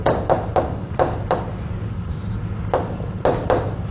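Chalk tapping and scraping on a blackboard as symbols are written: a quick run of short, sharp taps, a pause of over a second around the middle, then a few more taps near the end.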